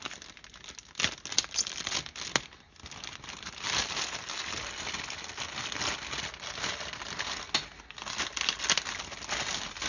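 Plastic bag crinkling and rustling in irregular bursts as it is handled, the bag holding the kit's plastic parts.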